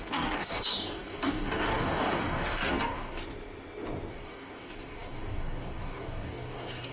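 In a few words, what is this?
lift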